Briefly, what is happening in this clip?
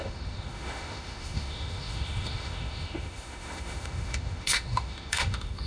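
A few soft handling knocks.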